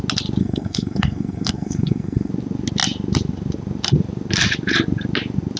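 LEGO plastic pieces being handled and pressed together: about a dozen sharp clicks and small rattles, irregularly spaced, over a faint steady low rumble.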